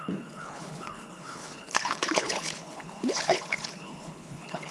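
Two bouts of splashing, about two and three seconds in, from a hooked fish thrashing at the water's surface beside the kayak. A bird calls over and over, about twice a second, in the background.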